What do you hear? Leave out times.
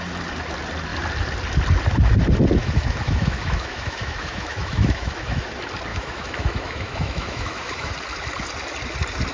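Small rocky creek running and trickling steadily, fed by fresh rain runoff.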